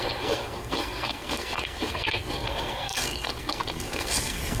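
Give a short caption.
A person chewing a hero sandwich on a long roll with the mouth close to the microphone, with several crunchy bites into the bread.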